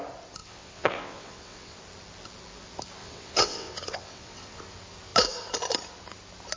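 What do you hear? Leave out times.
Chrome magician's cups and bowls clinking against each other and being set down on the table in a cups-and-balls routine.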